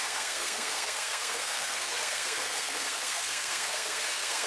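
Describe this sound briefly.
Shallow forest stream running over stones: a steady, even rush of water.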